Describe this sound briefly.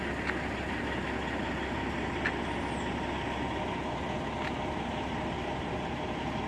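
Steady running of a semi truck's idling diesel engine, slowly getting a little quieter, with a few faint clicks.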